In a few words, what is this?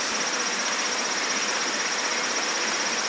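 insects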